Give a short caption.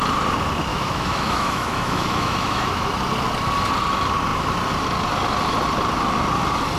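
Motorcycle engine running at low speed in slow, congested traffic, with the noise of surrounding cars and motorbikes.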